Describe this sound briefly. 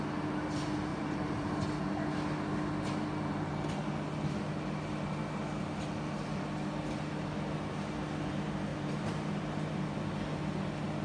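Steady low hum of marine aquarium pumps and filtration equipment, with a constant rushing noise and a few faint clicks.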